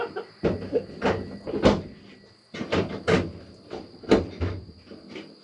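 People laughing in short, irregular bursts.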